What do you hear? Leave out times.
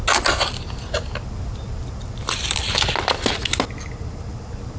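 Objects being handled.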